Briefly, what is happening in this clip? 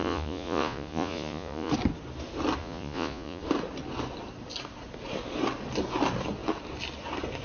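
Crunching bites of frozen ice blocks dusted with matcha powder: dense, irregular crackling and crunching as the ice is bitten and chewed, several bites overlapping.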